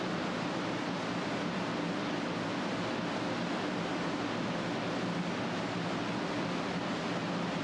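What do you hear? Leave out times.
500 series Shinkansen pulling out of the station and running past the platform, a loud, steady rush of motors and wheels.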